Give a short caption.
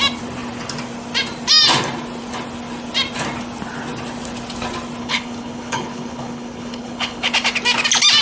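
Zebra finches giving short nasal calls. The calls come one at a time at uneven intervals.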